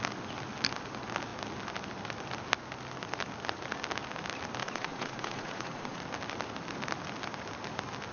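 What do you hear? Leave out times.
Steady rain falling on a pond's surface, with many separate drops ticking sharply close by.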